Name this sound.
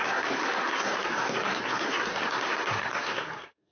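audience applause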